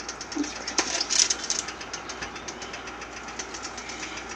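Breaded chicken pieces frying in hot oil, a steady fast crackle and sizzle that surges louder between about a half and one and a half seconds in and again at the very end, as further pieces are lowered into the oil.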